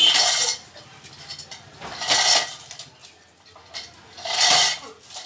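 Metal chain clanking and rattling through a hand-operated chain pulley block on a wooden tripod, as the hand chain is hauled to lift pipe and a submersible pump out of a borewell. It comes in three loud bursts a little over two seconds apart, one with each pull.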